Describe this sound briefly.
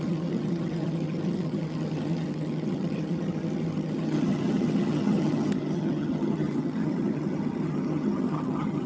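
Boeing 737-700 taxiing, heard inside the cabin.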